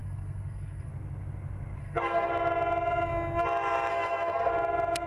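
An approaching NJ Transit ALP-46A electric locomotive sounds its air horn in a long, loud blast of several tones together. The blast starts about one and a half seconds in, dips briefly partway through and cuts off near the end, over a steady low rumble.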